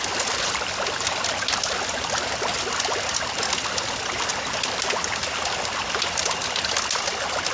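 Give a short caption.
Babbling brook trickling steadily, layered with the sharp, irregular pops and crackles of a wood fire and a faint steady chirring of crickets.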